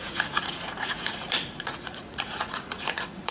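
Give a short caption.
Hands handling card stock and a die-cut paper twig: soft paper rustles and scattered light taps and clicks.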